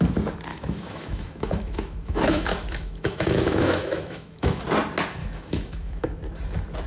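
A cardboard shipping box being torn open by hand: its sealing tape ripped and the cardboard rustling and knocking, in several noisy bursts with clicks between them, the loudest about two and three seconds in.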